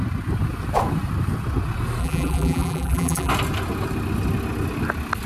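JCB 3DX backhoe loader's diesel engine running with a steady low rumble as the machine drives and turns. A sharp knock comes about a second in, and a few more short knocks come later on.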